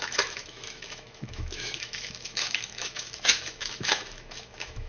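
Foil trading-card pack wrappers crinkling and rustling in irregular bursts, with a couple of soft low thumps.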